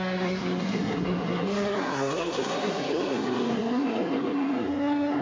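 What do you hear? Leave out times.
Porsche 908/03's 3.0-litre flat-eight racing engine running at high revs, loud.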